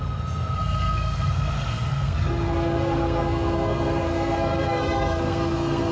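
Approaching Union Pacific diesel locomotives with a steady low rumble, their air horn chord cutting off at the start and sounding again about two and a half seconds in as a long held blast.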